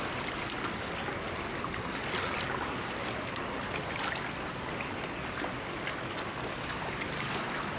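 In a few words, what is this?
wind and water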